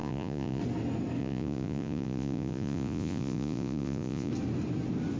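Steady low hum and rumble of a supermarket's refrigerated display cases and air handling, with a few faint ticks and beeps from the store.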